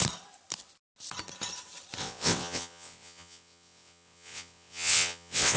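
Handling noise close to a phone's microphone as the phone is shifted: short bursts of rustling with sharp knocks, the loudest near the start, more around one and a half to two and a half seconds in and again near the end.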